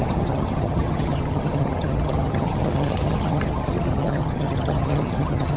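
Steady wind noise on the microphone, with small waves lapping and splashing against the rocks at the foot of a seawall.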